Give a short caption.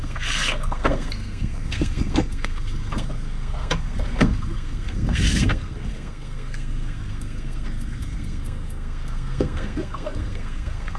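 Small fishing boat at sea.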